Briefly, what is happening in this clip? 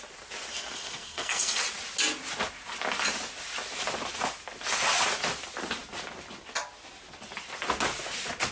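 Foam-padded cordura shooting mat being unrolled and opened out by hand: rustling and flapping of the fabric, with a few sharp clicks and knocks.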